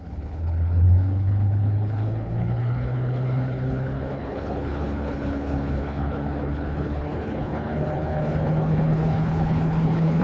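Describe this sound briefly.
Speedboat engine revving up as the boat pulls away.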